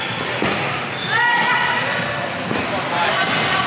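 Futsal ball kicked and bouncing on a gym's hardwood court, with a sharp kick about half a second in, and players' voices calling out in the echoing hall.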